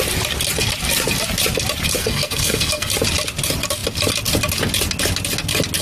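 Steel spoon rapidly clattering and scraping against a steel bowl as bhel is stirred and tossed, over a steady low engine hum.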